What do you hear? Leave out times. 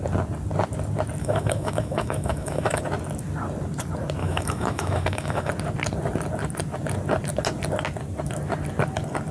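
Close-up crunching and chewing of chalk pieces mixed into a clay paste, eaten off a spoon: a quick run of sharp crunches.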